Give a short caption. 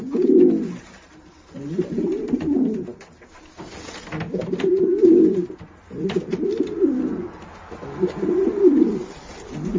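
Domestic pigeons cooing in a loft nest box.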